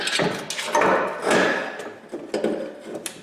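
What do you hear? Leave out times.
Metal clanking and knocking under the car as the exhaust pipe is pushed aside, with several sharp knocks.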